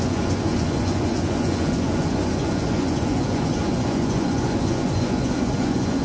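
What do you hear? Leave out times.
Komori Lithrone L-440 four-colour sheet-fed offset printing press running: a loud, steady mechanical din with a fast, even clatter of its sheet-handling gear.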